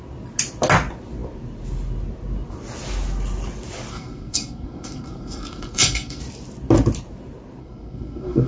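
Sharp metallic clicks and clinks of orthodontic pliers and a thin spring wire being bent and handled, about six separate strikes with faint rustling between them.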